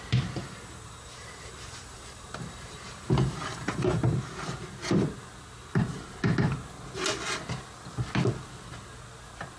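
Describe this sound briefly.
A spatula scooping whipped filling out of one glass bowl and spreading it into another, scraping and tapping on the glass, with the glass bowls knocking on the counter as they are steadied.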